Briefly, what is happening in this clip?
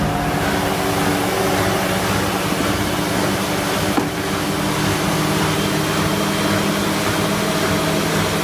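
Hoover WDYN 11746 PG8 washer-dryer spinning its empty drum on its inverter motor: a steady whirring hum with several even tones over a smooth rush.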